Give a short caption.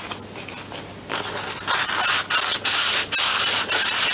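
Abrasive paper rubbed by hand back and forth on the steel clutch drum of an MBK Spirit scooter, scouring off pitted surface rust.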